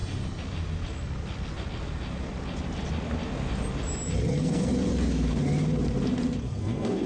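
Jeep Wrangler's engine revving as it climbs a rock ledge out of a mud hole: a low rumble, then the engine pitch rises about four seconds in and again near the end.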